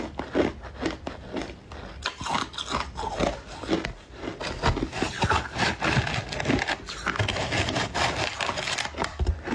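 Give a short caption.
Shaved and refrozen ice being bitten and chewed, a dense run of crisp crunches that keeps going without a break.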